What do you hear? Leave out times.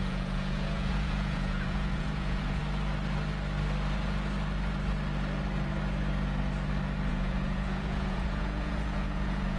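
The kempang ferry boat's engine running steadily underway, a loud, constant drone with an unchanging low hum.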